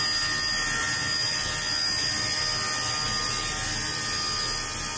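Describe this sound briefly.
XK K110 micro RC helicopter's electric motors and rotor giving a steady high whine in flight.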